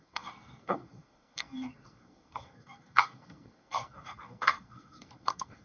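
Scattered clicks from a computer mouse and keyboard, about a dozen short, irregularly spaced clicks, some louder than others.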